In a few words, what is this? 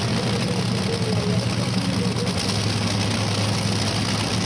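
dragster engine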